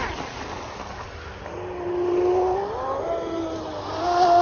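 Whine of a fast electric RC speedboat's brushless motor (TP Power 4050, 2300kv) running on the water. The whine falls away just after the start, comes back lower, steps up in pitch about two and three seconds in, and holds steady and louder near the end.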